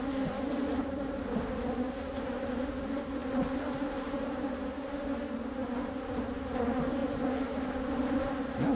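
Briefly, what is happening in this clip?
Many honeybees from an opened hive buzzing in a steady hum close to the microphone.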